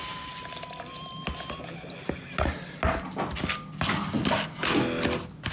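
Water dripping and splashing as it is added to a jar of salted shredded cabbage, with scattered small clicks and two sharp knocks close together near the middle.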